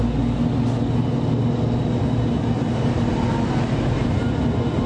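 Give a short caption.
Electric churros-forming machine running with its dough auger switched on, a steady motor hum as the dough is fed through to the rotating forming head.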